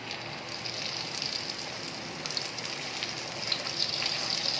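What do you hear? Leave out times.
Hot oil sizzling in a kadhai as a stuffed urad dal kachori deep-fries.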